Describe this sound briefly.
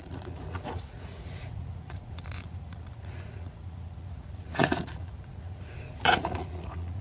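Small plastic Mega Bloks action figure being handled: faint clicks and taps of its jointed limbs and hands on the plastic.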